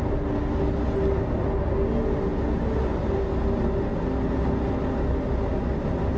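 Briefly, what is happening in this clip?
Steady rumble of a large ferry underway, its engines running and the wake churning, heard from the open stern deck.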